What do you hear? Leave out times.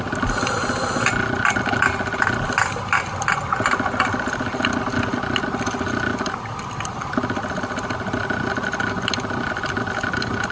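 Underwater ambience heard through a dive camera's housing: the steady drone of a boat engine carried through the water.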